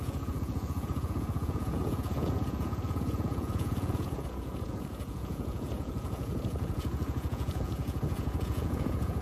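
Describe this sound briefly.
Motorcycle running steadily at riding speed, heard from on the bike, with a constant low rumble of engine and road noise and a few faint knocks as it crosses a rough, potholed gravel road.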